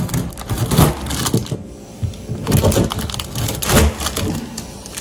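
Large kitchen knife chopping through a frozen block of lard-and-seed suet cake, the blade knocking down onto the paper-covered stainless steel counter. The sharp knocks come about once a second, loudest about a second in and near four seconds, with crumbly crunching between them.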